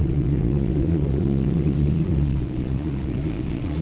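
A passenger ferry's engine running as the boat comes alongside the pier, a steady low drone. A deeper tone sets in at the start and eases off about halfway through.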